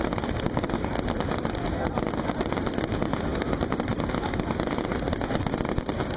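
Fireworks display going off: a dense, continuous rattle of crackles and bangs from spark fountains and aerial bursts, with no pause.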